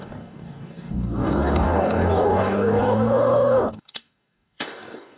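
Toyota Corolla engine revving hard with wind on the microphone. The pitch climbs slowly for about three seconds, then drops and cuts out abruptly, followed by a sharp click.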